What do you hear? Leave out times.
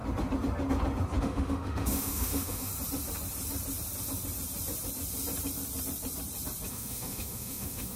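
Narrow-gauge Bagnall 2-4-0T steam locomotive running with a steady rumble.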